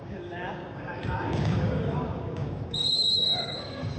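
Referee's whistle blown once about three seconds in, a single steady shrill tone lasting just under a second, over players' voices calling out in a large, echoing sports hall.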